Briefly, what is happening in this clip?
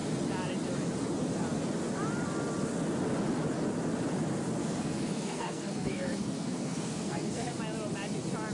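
Hot air balloon's propane burner firing, a loud steady roar, with faint voices under it.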